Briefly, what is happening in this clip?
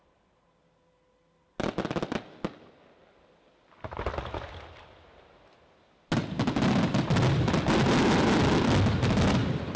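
Aerial firework shells bursting.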